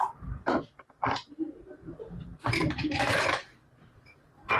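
Water poured from a plastic cup into a plastic blender jug, with a few sharp clicks and knocks of plastic and a longer splash of about a second near the middle.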